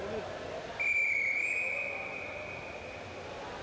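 Referee's whistle in a wrestling bout: one long blast that starts sharply about a second in, then carries on more weakly for about two more seconds. It stops the bout as the score reaches 10-0 for a technical fall. Arena crowd noise continues underneath.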